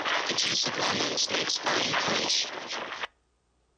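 A distorted recording of a spoken sentence played over the room's loudspeakers, turned into a rough hiss that pulses with the syllables so the words cannot be made out. It lasts about three seconds and cuts off suddenly.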